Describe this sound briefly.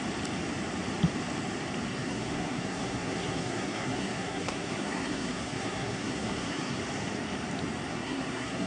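Class 3 whitewater rapids rushing steadily over rocks.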